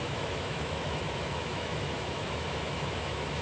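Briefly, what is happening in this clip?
Steady drone of jet engines and rushing air inside an airliner's cabin, heaviest in the low range and unchanging throughout.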